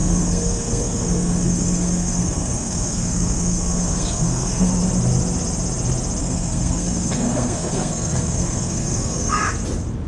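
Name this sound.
insects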